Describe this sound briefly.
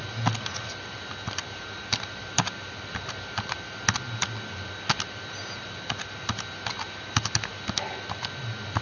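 Buttons of a Casio fx-991ES Plus scientific calculator being pressed.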